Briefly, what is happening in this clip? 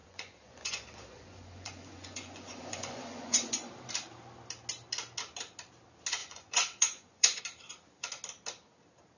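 Wrench work on a small dirt bike's rear wheel axle.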